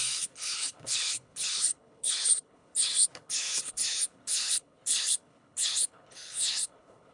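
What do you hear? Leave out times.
Nestling bird begging.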